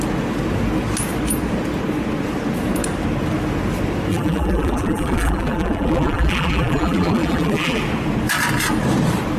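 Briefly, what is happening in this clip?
Metal injector tools clinking and knocking as they are handled and laid into an aluminium tool case: a handful of scattered clicks.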